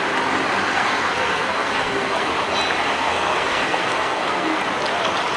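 Steady rushing wash of harbour water along a slowly moving sailing boat's hull, an even hiss-like noise with a few faint clicks.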